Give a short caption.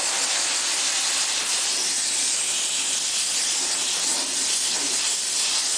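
High-pressure steam cleaner's wand blasting a steady, loud hiss of steam onto a vehicle's paint.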